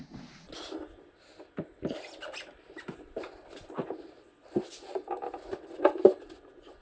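A hard stretched saddlebag being set onto a Harley-Davidson Street Glide's saddlebag mounts. It makes scattered, irregular knocks and clicks against the bike's mounting hardware, with light scraping in between.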